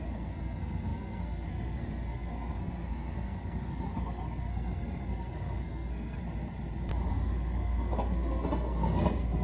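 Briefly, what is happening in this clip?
Running noise of a passenger train heard from inside the carriage.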